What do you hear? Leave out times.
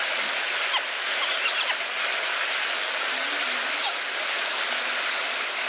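Stream water pouring over a small waterfall and crashing into the pool below: a steady rushing splash that does not let up.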